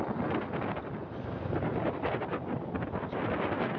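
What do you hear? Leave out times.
Riding noise from a moving motorcycle: wind rushing and buffeting over the microphone, mixed with engine and road noise. It swells and eases unevenly throughout.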